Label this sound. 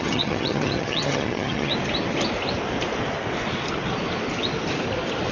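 bird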